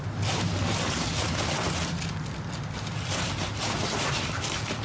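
Chihuahua gnawing on a hard chew stick: scattered small clicks and crunches over a steady low background hum.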